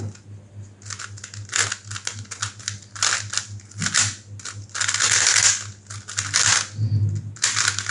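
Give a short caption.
DaYan GuHong V4M 3x3 speedcube turned fast in a timed solve: the plastic layers click and clack in quick flurries with short pauses between them, over a faint steady hum.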